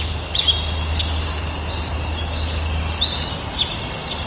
Shuishang Ln., 桃米里 - Early morning
Birds called
Zoom H2n MS+XY
Nantou County, Puli Township, 水上巷, 6 May 2016, 05:16